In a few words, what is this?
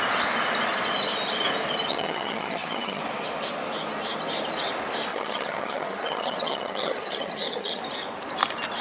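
birds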